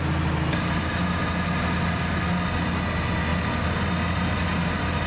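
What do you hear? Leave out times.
Fendt 942 Vario tractor's diesel engine running steadily under load while pulling an 8-metre Kuhn HR 8040 rotary power harrow through the soil, with a higher whine layered over the engine's deep hum.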